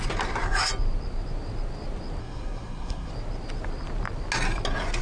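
A metal spoon clinking and scraping in a pan as pan sauce is spooned out and over a plate, with a few clustered clinks near the start, about half a second in, and again toward the end.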